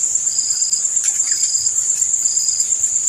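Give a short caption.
Insects calling.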